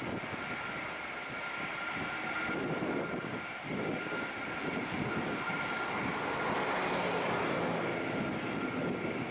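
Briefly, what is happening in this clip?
Airliner jet engines idling while queued on the taxiway: a steady high fan whine over a low rumble.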